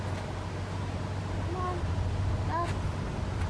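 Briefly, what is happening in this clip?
A low, steady rumble that slowly grows louder.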